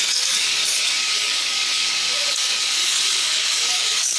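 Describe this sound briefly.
Small electric motors of K'Nex ride models whirring over a steady hiss, with scattered light plastic clicks from the moving parts.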